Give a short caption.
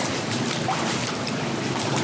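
Shallow floodwater on a house floor sloshing and splashing in scattered strokes as someone wades through it.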